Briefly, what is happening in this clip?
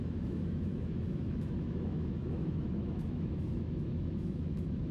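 Motorcycle engine running at a steady pace, a low steady drone with no rise or fall in revs.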